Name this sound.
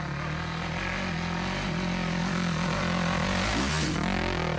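dirt bike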